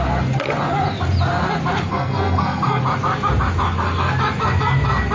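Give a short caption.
Chickens clucking, a run of short repeated notes, over a low rumble.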